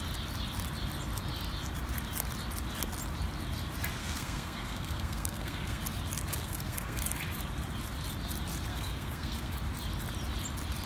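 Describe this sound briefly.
Rabbits chewing lettuce and carrots: a dense, continuous run of quick crunching clicks, over a steady low rumble.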